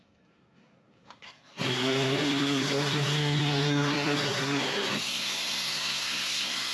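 A few faint scrapes, then an electric random orbital sander runs steadily on the fiberglass plug for about three seconds. It gives way to the steady hiss of compressed air from a gravity-feed spray gun spraying a coat onto the plug.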